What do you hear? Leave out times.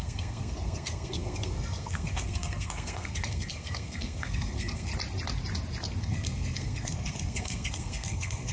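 A cat eating wet food chunks from a bowl: a quiet, irregular run of small wet chewing clicks and smacks.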